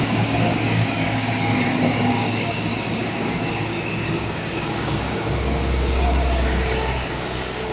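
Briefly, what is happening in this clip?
Diesel tanker truck passing close by and pulling away, its engine drone and tyre noise fading as it recedes.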